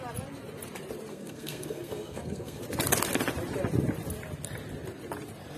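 Caged Giribaz pigeons cooing softly. About three seconds in there is a brief rustling clatter, followed by louder cooing.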